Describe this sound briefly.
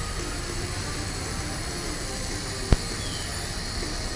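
Blade mQX micro quadcopter flying low, its propellers giving a steady whir under a steady hiss and low rumble.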